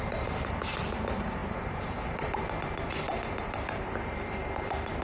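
Fingertips tapping on the glass of an empty glass tank: quick, sharp taps in three irregular runs, the loudest in the middle.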